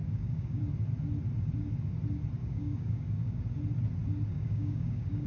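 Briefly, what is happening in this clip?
Steady low rumble of an airliner cabin in flight, engine and airflow noise heard from inside.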